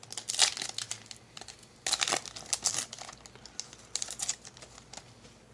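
Foil wrapper of a Yu-Gi-Oh! booster pack crinkling and tearing as it is torn open by hand, in several short bursts, the loudest about one and a half seconds in, dying away near the end.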